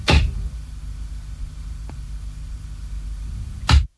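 Two loud, sharp knocks about three and a half seconds apart over a low steady hum, with a faint tick between them.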